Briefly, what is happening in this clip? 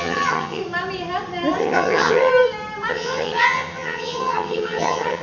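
Young children's excited voices: high-pitched calls, shouts and squeals one after another, with no clear words.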